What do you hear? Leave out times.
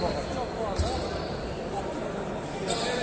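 Volleyball bounced on a sports-hall floor before a serve.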